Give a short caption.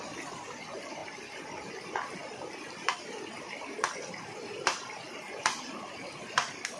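A stream running steadily, with irregular sharp knocks and cracks as a long dry-cut bamboo pole and bamboo debris are handled.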